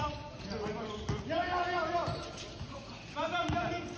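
A basketball being dribbled on a court, with several sharp bounces, and players shouting on the court between them.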